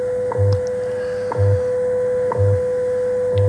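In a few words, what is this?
time signal radio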